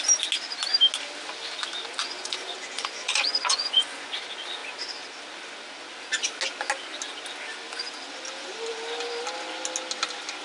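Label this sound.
drill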